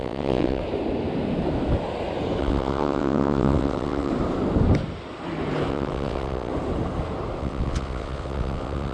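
Ocean surf breaking and washing over shoreline rocks, in loud surges, with wind buffeting the microphone.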